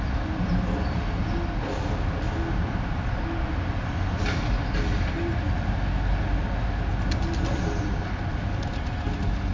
Soundscapes > Urban
amb city suburb activities kengwai cct
Atmosphere of Saint-Ouen, in the Paris region near a postal sorting center. Recorded with a Zoom H1n and two Earsight Standard microphones (Immersive Soundscapes), low-cut at 80 Hz. 11/08/2025 – 9:00 AM
Ambiant, City, Ambiance, Urban, Paris